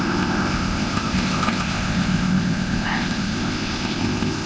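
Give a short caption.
A vehicle driving through deep floodwater: an engine running steadily under a constant hiss of water and spray from the wheels.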